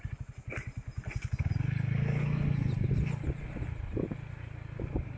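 Small motorcycle engine running at low revs with a fast, even beat, then picking up revs about one and a half seconds in and running steadily as the bike rides along.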